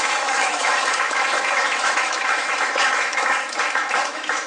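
An audience of schoolchildren clapping in applause, a dense crackle of many hands that dies down near the end.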